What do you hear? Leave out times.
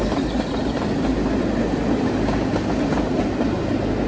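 Steam-hauled passenger train passing directly beneath.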